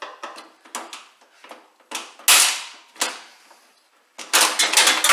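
Metal clicks and knocks as a screwdriver levers a washing machine drum's suspension spring hook in the slot of its steel top bracket, working the spring loose. One sharp metallic clack comes about two seconds in, and a quick run of clanks near the end.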